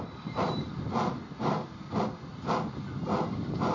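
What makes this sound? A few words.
steam locomotive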